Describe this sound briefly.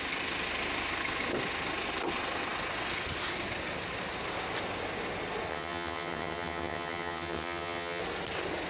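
Steady background with a few sharp clicks and knocks.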